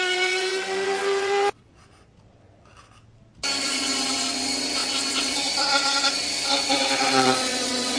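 Router table motor running with a steady whine as a small plywood piece is fed past the bit, its pitch rising slightly before the sound cuts off about one and a half seconds in. After a couple of seconds of silence, a flexible-shaft rotary tool runs, its bit grinding and shaping the plywood edge.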